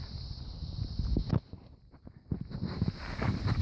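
Footsteps on gravel as the camera is carried closer, with a single sharp knock about one and a half seconds in.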